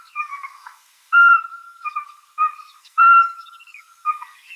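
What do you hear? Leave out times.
Small owl calling with short whistled notes.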